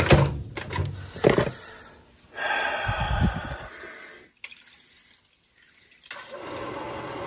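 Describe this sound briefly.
Knocks and rattles as a condensate pump is handled.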